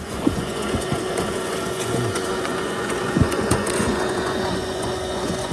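Scale RC rock crawler's electric motor and geared drivetrain running with a steady whine while it crawls over rocks. A few sharp knocks come from the tires and chassis striking rock.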